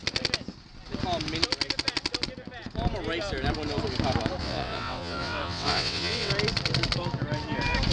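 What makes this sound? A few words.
paintball marker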